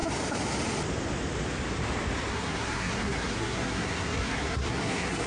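Ocean surf breaking on a beach, a steady wash, with wind buffeting the microphone; a single thump about four and a half seconds in.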